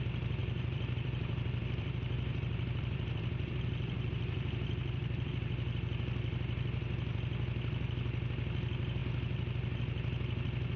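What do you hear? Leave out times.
1991 Harley-Davidson Electra Glide's V-twin engine running steadily at cruising speed, exhausting through an aftermarket fish-tail silencer.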